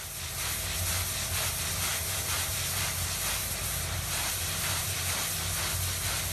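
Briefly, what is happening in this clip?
A 4000 psi hot-water pressure washer's wand spraying a concrete floor.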